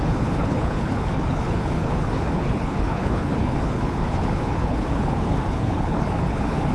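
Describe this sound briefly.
Motorcycle engine running steadily at cruising speed, heard from the rider's seat with road and wind noise.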